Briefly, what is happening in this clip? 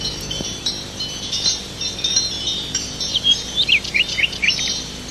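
Soft twinkling chime-like shimmer with birds chirping.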